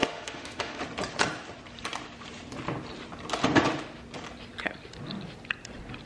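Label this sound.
handling noise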